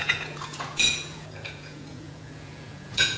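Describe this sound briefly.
Cutlery clinking against plates as people eat: four sharp clinks with a short ring, spaced unevenly, over a low steady hum.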